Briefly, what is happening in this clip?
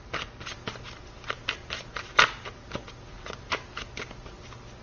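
A deck of tarot cards being shuffled by hand, cards sliding and slapping from hand to hand in a continuous run of quick, irregular clicks.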